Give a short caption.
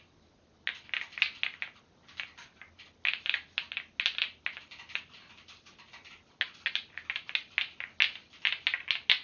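Hands massaging a bare forearm: skin rubbing on skin in quick, crisp strokes, coming in runs with short pauses between.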